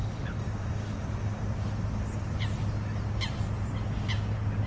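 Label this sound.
bird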